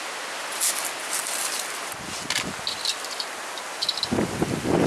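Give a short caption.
Leaves rustling in the wind, with a few light clicks and two short faint high chirps.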